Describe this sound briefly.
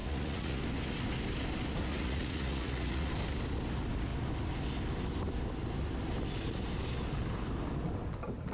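Wind buffeting the microphone of a camera on a moving road bicycle.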